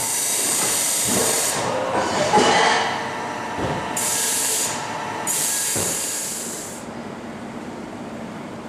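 Bench disc sander grinding a titanium exhaust pipe section, in three bursts of high-pitched grinding as the pipe is pressed against the abrasive disc. About seven seconds in it falls away to a quieter steady background.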